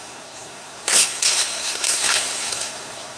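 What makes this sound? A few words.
compound bow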